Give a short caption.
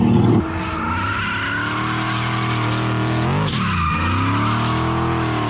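Drift cars sliding in tandem, one a Nissan S13 with a swapped Lexus 3UZ V8: engines revving up and down hard over squealing, skidding tyres.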